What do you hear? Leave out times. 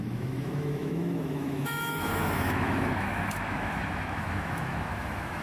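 Road traffic noise.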